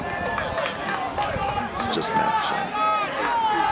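Several voices shouting at once in raised, high-pitched calls with no clear words: spectators and players yelling during open play at a schools rugby match.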